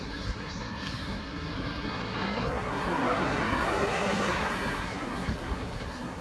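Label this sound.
car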